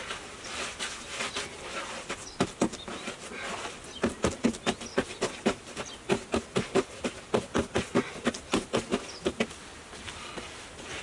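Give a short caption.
A shovel scraping and digging into a stable's dung-and-earth floor.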